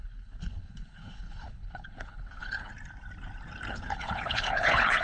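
Underwater sound picked up by a freediver's camera as the diver moves through the water: a low rumble of water movement with small scattered clicks, then a loud rushing, bubbling hiss that builds from about three and a half seconds in.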